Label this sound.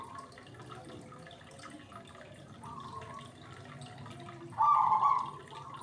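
aquarium water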